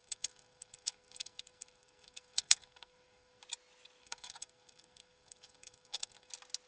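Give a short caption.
Irregular light knocks and clicks of glued wooden strips being handled and pressed together on a workbench, with metal clinks as steel bar clamps are set across the panel.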